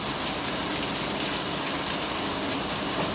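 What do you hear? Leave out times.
Steady noise of an R32 subway car standing at an elevated station in a downpour, with rain and the car's running equipment heard through the front window.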